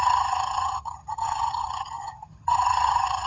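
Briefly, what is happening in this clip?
Battery-powered 'Mad Dog' bulldog toy playing its recorded snoring through its small speaker, the sound of its sleeping mode.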